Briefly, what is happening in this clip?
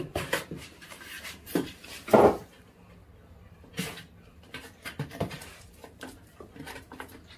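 Cirneco dell'Etna puppies playing: scattered knocks, thuds and scuffling against their bed, a cardboard box and the wire pen on a tiled floor.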